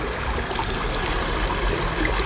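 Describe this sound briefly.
A shallow river running over rocks: a steady rushing hiss of flowing water.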